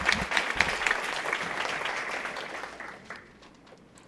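Audience applause, many hands clapping, dying away about three seconds in.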